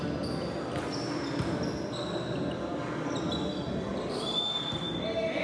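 Indoor volleyball rally: sneakers squeak on the hardcourt floor several times in short high squeals, with a few sharp hits of the ball, over a reverberant gym background.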